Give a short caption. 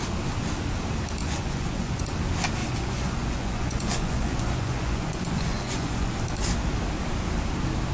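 Computer mouse clicking while lines are drawn in pattern-drafting software: short, sharp clicks at irregular intervals, often in quick pairs, over a steady low hum.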